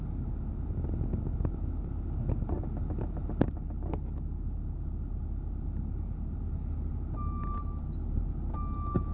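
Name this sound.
reversing alarm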